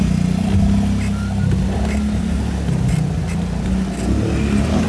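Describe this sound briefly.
Small youth ATV's engine running as it is ridden in circles on dirt. It grows louder each time it passes close.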